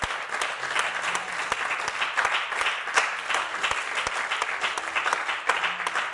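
Congregation applauding: a dense, steady clapping of many hands that tails off near the end.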